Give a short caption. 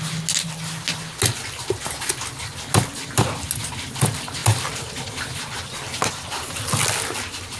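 A large knife cutting and snapping through a sturgeon's fins and cartilage.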